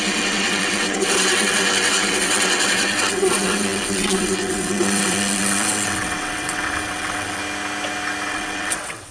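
Small metal lathe running, its motor humming steadily while the tool turns a brass ring, with a scraping hiss of cutting that is strongest in the first half. The sound cuts off suddenly near the end.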